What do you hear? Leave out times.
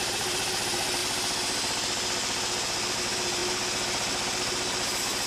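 Sawmill machinery running steadily: an engine-driven drive holding a constant speed, a continuous hum under a dense hiss, with no change across the stretch.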